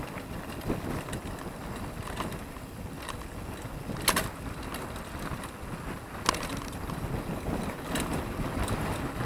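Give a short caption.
Mountain bike riding fast down a rough dirt trail: wind buffeting the microphone, with the tyres and bike rattling over the ground.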